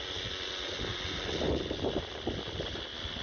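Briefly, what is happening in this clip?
A radio-controlled model airplane's engine running on the ground with its propeller turning.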